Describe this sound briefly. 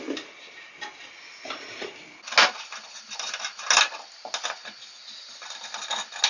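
Hard plastic support pieces and a hex key handled against a mitre saw's metal base: scattered clicks, knocks and clatter.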